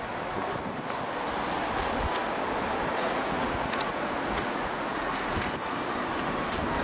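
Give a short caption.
Steady rushing noise of riding a bicycle along a street: wind and road rumble on the microphone, with a few small rattles and clicks.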